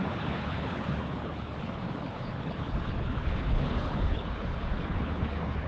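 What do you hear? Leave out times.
Baltic Sea surf washing onto the beach: a steady, even rush of waves with a low rumble underneath.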